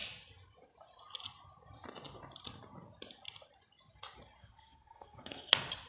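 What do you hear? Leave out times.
Scattered clicks and clinks of a screwdriver, screws and metal parts as an electric fan's motor is taken apart and its rotor pulled out.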